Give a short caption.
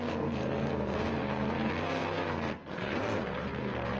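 Grand Prix racing hydroplane's engine running hard at speed, a loud continuous drone whose pitch rises and falls as the boat passes.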